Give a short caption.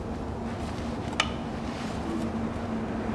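Hands working plastic wiring-loom clips and connectors over a diesel engine: scattered sharp plastic clicks and taps.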